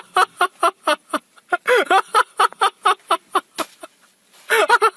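A person laughing hard in rapid "ha-ha" pulses, about five a second, breaking off briefly about four seconds in and starting again near the end.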